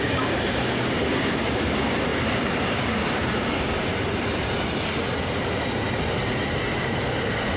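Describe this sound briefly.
Container freight wagons rolling past close by: a steady, loud rumble and rattle of steel wheels on the rails, with faint high ringing tones from the wheels.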